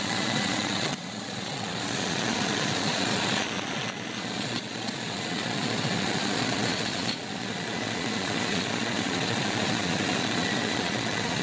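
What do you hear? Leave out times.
Single-engine propeller airplane's piston engine and propeller running steadily, heard loud inside the small cockpit, during the approach to land.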